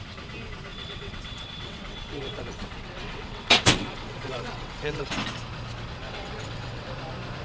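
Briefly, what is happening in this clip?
Workshop sounds around an engine block being assembled.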